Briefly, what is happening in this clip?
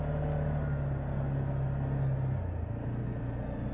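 A four-wheeler's engine running as it drives along a dirt trail.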